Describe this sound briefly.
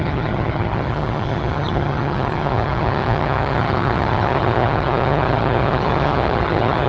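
Pacific National freight train hauled by three diesel-electric locomotives, NR110 leading, approaching with a steady engine rumble that slowly grows louder as it nears.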